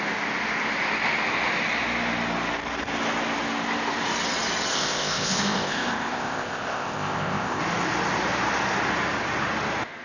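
Motor vehicle engine and road noise, with the engine pitch rising briefly about five and a half seconds in. The level drops abruptly about nine and a half seconds in.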